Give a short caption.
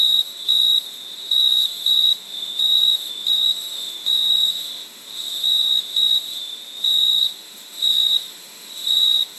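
A cricket chirping.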